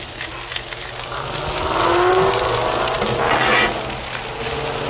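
Sliced potatoes, bacon and egg in a vinegar-and-flour sauce sizzling on a Blackstone steel flat-top griddle. A metal spatula scrapes across the griddle as the food is worked, loudest about three and a half seconds in.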